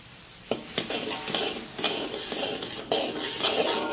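Metal ladle stirring a thick bubbling spice paste in a metal wok, scraping the pan and knocking against it several times. The scraping and knocks begin a little under a second in.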